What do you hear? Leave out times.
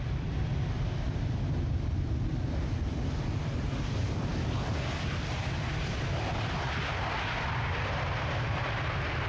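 Boeing 747-8 freighter's four GEnx jet engines running on the landing roll, a deep rumble throughout.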